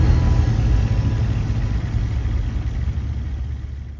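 A low, rough engine-like rumble, like a heavy vehicle idling, fading out steadily.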